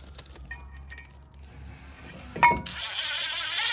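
Cordless DeWalt impact driver running in a brake rotor's hex retaining screw: after light metal handling and a sharp clank about two and a half seconds in, the motor spins up into a steady high buzzing whine.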